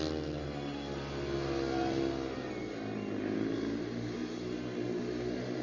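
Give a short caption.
Speedway motorcycle's 500 cc single-cylinder engine running hard on a dirt track.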